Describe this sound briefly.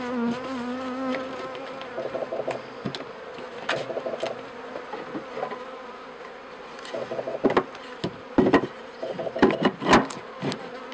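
Honey bees buzzing around an open top-bar hive, a steady hum.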